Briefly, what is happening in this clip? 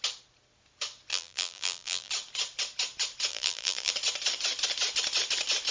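Small plastic gears of a CD-ROM drive's tray mechanism clicking as they are worked by hand. Scattered single clicks come first.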